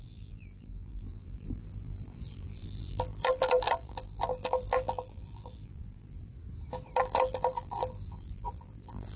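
A wooden or metal neck bell on a grazing water buffalo clonking in two quick, irregular clusters of pitched knocks as the animal moves. A faint steady high insect whine runs underneath, and a hiss sets in near the end.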